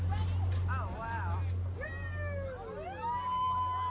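Passengers whooping and cheering in rising and falling "woo" calls, several voices overlapping and one long held call near the end, as the amphibious duck tour vehicle rolls down the ramp into the river. Under them the vehicle's engine runs with a steady low drone.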